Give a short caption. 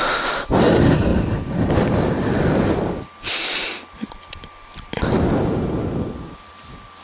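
A person breathing close to the microphone.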